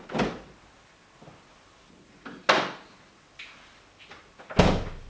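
Kitchen doors being opened and shut: three knocks about two seconds apart with light clicks in between, the last and loudest a refrigerator door closing with a thud.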